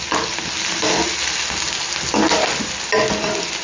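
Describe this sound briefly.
Chopped onions and green chillies sizzling in hot oil in a pan.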